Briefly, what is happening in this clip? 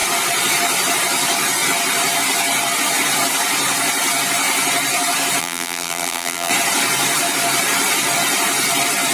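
Sawmill running steadily under load, its saw and drive engine making a continuous loud mechanical noise as a bengkirai log on the carriage is sawn into boards.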